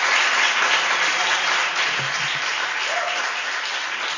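Audience applauding, the clapping slowly dying away, with a voice or two briefly heard from the crowd.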